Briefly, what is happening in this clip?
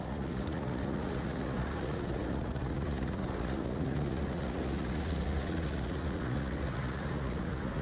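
Helicopter in flight, heard from inside the cabin: a steady, loud engine and rotor drone that holds unchanged throughout.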